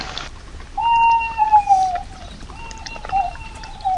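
Owl hooting: one long, slightly falling hoot about a second in, then a shorter, wavering hoot near the end.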